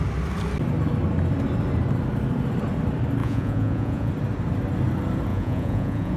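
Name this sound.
traffic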